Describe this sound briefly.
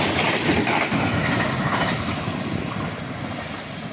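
Passenger train's locomotive horn sounding two short blasts.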